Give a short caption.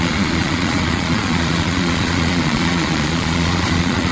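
Flooded Bagmati River pouring over a weir into churning rapids: a loud, steady rush of water.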